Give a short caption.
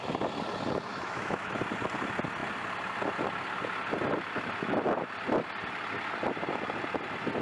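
Paccar PX-6 inline-six diesel of a Peterbilt ramp truck idling steadily.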